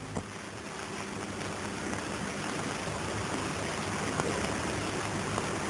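A steady rushing hiss that slowly grows louder, without tone or rhythm.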